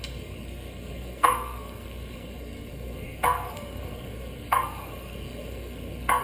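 Four sharp metallic clanks at uneven intervals, each with a short ringing tail, carried through the aluminium truss tower as metal strikes it.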